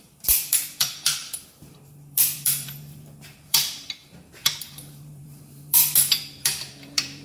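Click-type torque wrench ratcheting and clicking as the crankshaft main bearing cap bolts are tightened down. A quick run of ratchet clicks comes first, then single sharp clicks every second or two. A steady low hum runs underneath from about one and a half seconds in.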